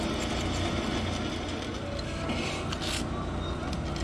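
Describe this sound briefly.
Drill press running, its twist bit cutting a hole through a piece of metal angle clamped in a machine vise, with occasional clinks.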